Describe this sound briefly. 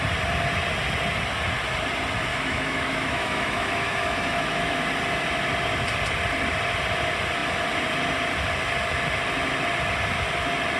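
Sandvik DT820 two-boom drilling jumbo running steadily while its boom is moved hydraulically.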